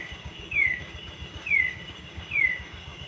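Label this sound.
animal call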